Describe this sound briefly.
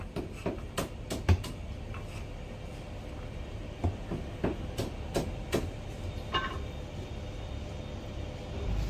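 Heavy Chinese cleaver chopping braised meat on a thick round wooden chopping block.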